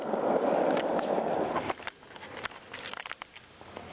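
Skateboard wheels rolling over rough asphalt, a loud steady rumble that cuts off about two seconds in. After it come a few light scrapes and knocks.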